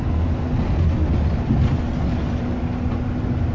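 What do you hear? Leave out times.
Optare Versa single-deck bus heard from inside the saloon while under way: a steady engine drone over road rumble.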